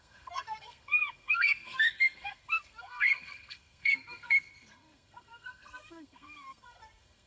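A small dog barking excitedly in sharp, high yips, loudest in a quick run of about six between one and a half and four and a half seconds in, with fainter calls before and after, while it runs and jumps an agility course.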